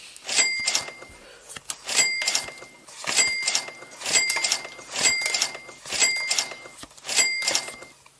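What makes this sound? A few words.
foil wrapper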